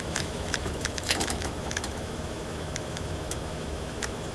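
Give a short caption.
Blue M Lab-Heat M-10A electric muffle furnace at about 1000 °C, giving a faint, steady low hum with scattered small ticks and clicks.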